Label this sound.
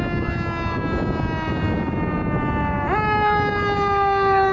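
siren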